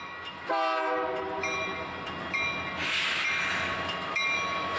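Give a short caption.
Freight locomotive air horn sounding a series of chord blasts.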